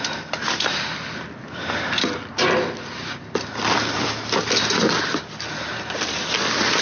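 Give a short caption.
Rummaging through discarded items in a dumpster: an uneven run of knocks, clinks and rustling as things are picked up, moved and dropped.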